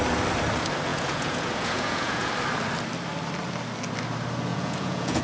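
Pickup truck rolling in and pulling up: tyre hiss on the pavement, with a low engine hum becoming clearer about three seconds in as it slows to a stop.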